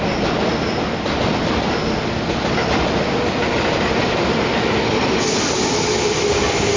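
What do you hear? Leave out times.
Tobu 8000 series electric commuter train starting off and slowly gathering speed past the platform, its wheels and running gear rumbling.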